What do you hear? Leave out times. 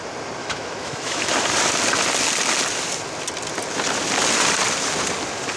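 Snow being brushed and shoved off a compact tractor: a few light taps of the brush.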